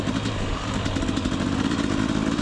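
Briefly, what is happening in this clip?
A Husqvarna TE250i's single-cylinder two-stroke engine under way on a dirt bike, its pitch rising and falling again and again as the throttle is opened and rolled off.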